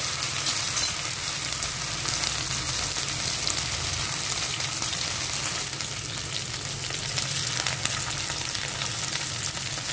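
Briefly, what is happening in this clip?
Masala-coated sardines shallow-frying in hot oil in a nonstick pan.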